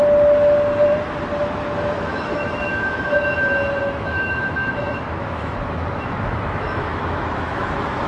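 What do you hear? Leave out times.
Tram running past close by on street rails.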